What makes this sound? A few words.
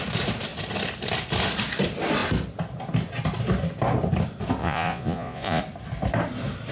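plastic bag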